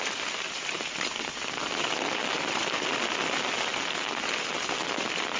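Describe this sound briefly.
Heavy rain falling steadily, a dense patter of many small drop hits on wet ground.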